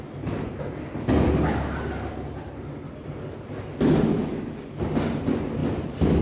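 Boxing gloves thudding and slapping as punches land in sparring: four loud hits roughly two seconds apart, with lighter knocks between.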